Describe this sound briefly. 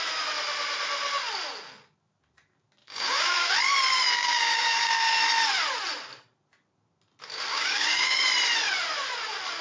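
Corded electric drill spinning a CNC router's Z-axis ball screw through an adapter, driving the carriage along its rails to test how freely the axis moves.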